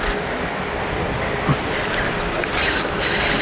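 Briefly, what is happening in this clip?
Steady rushing noise of wind and the pond's splashing paddlewheel aerators, with a few soft knocks from the spinning reel being cranked against a fish.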